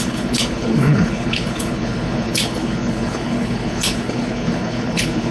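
Metal kitchen tongs clicking as their arms snap together, about eight sharp clicks at irregular intervals, over a steady low hum.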